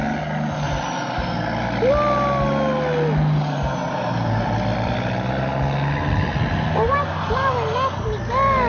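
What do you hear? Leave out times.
Steady truck-engine drone running throughout.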